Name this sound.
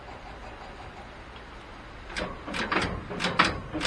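engine starter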